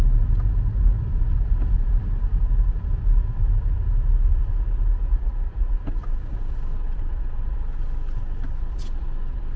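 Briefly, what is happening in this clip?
Car driving on a highway, heard from inside: a steady low rumble of tyres and engine.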